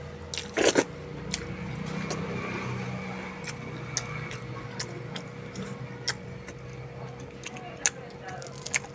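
Eating sounds of a person eating rice and fried fish by hand: scattered chewing and mouth clicks, with a louder crunch about half a second in, over a faint steady hum.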